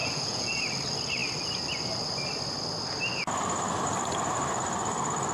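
Summer insects droning steadily at a high pitch, with short chirps repeating about twice a second over the first half. About halfway through, the drone changes abruptly and grows fainter.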